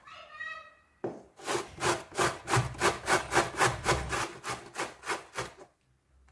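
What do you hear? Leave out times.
Raw vegetable being grated on a stainless steel box grater standing on a wooden board.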